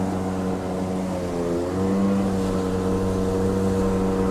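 Motorboat engine running under way. Its steady note sags a little, then steps up in pitch about two seconds in as the throttle opens.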